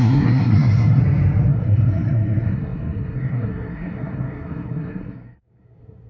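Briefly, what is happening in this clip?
Delta twin-engine jet airliner climbing out and flying overhead.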